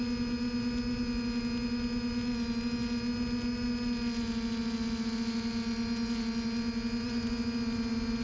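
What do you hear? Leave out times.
Drone's electric motors and propellers running with a steady buzzing whine, heard up close from the camera mounted on the drone.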